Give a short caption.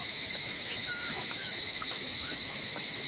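Steady chorus of insects, a continuous shrill buzz, with a few faint clicks.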